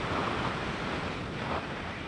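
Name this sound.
wind noise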